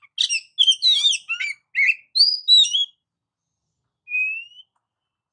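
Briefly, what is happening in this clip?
Oriental magpie-robin (kacer) singing. It opens with a rapid run of varied notes.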